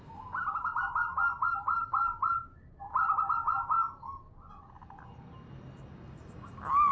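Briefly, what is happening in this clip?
Female zebra dove (perkutut) calling to a male. It gives runs of fast, stuttering notes.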